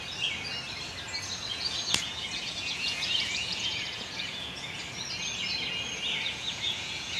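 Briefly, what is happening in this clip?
Dawn chorus: many birds chirping and singing at once, a dense, continuous overlap of short high calls.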